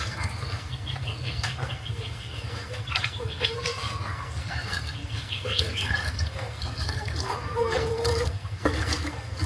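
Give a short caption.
Drinking water being poured into a bottle packed with ripe plantain, in uneven splashes and trickles with short pitched blips as it fills, over a steady low hum.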